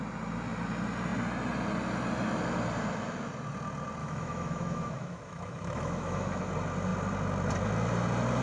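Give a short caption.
JCB 3DX Super backhoe loader's diesel engine running steadily as the machine drives and works its front loader bucket.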